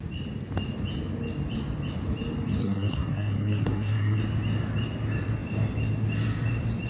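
Birds chirping in short notes repeated again and again at several pitches, over a steady low rumble of wind.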